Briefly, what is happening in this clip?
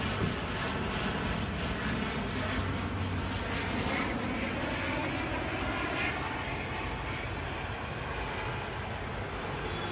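Roadside traffic noise.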